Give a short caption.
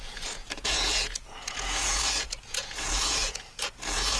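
Round chainsaw file rasping across the steel cutters of a 3/8-pitch chain, hand-sharpening it in quick repeated strokes, with a few short pauses between runs of strokes.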